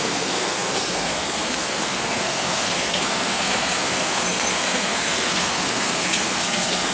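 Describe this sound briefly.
Heavy rain pouring down steadily, splashing on wet ground and puddles.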